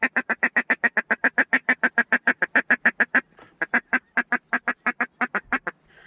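Hand-blown duck call sounded as a long run of rapid, evenly spaced quacks, about nine a second. It breaks off briefly a little past halfway, then comes back in a shorter run.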